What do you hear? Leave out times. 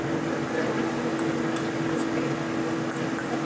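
Steady hum of a kitchen range hood fan over batter frying in a wok of oil.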